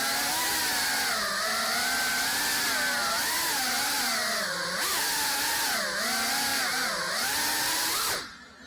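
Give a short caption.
GEPRC Cinelog 35 ducted FPV cinewhoop drone flying: its four brushless motors and propellers whine, the pitch rising and falling constantly with the throttle.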